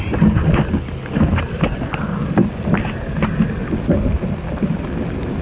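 Heavy rain with wind buffeting the microphone: a low rumbling hiss with scattered, irregular sharp ticks and knocks.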